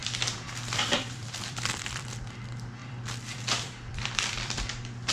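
Plastic soft-bait packages crinkling and rustling as they are handled, in irregular short crackles.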